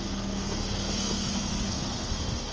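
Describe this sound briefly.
Fire truck's engine running steadily with a constant drone and hiss.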